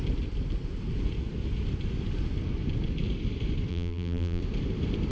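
Wind buffeting the microphone of a camera carried on a moving road bike, a loud, steady low rumble.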